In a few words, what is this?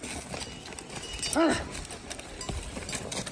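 farm animal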